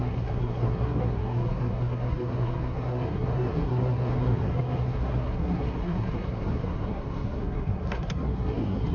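Car engine and road noise heard from inside the cabin while lapping a race track: a steady low drone under a dense rush of tyre and wind noise, with a few sharp clicks near the end.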